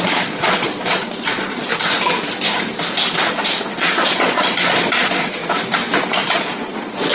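A big dog and small puppies scuffling in play, their claws and paws scraping and tapping on a hard floor and a fabric dog bed in an irregular string of short scratches and taps. A few brief high squeaks sound among them.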